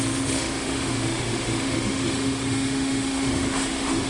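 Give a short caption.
Steady mechanical hum of air-conditioning or ventilation equipment, an even drone with a fixed pitch.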